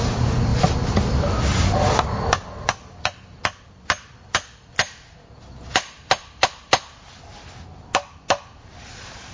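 Sharp wood-on-wood knocks: a wooden leg being tapped into a hole in a split-log seat with a wooden baton. About fourteen knocks in uneven groups start about two seconds in and stop near the end.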